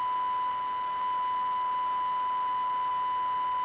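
Steady line-up test tone on a broadcast news feed's audio circuit: one unwavering pure pitch, the identifying tone that alternates with the spoken circuit ident. It cuts off at the end as the voice ident starts.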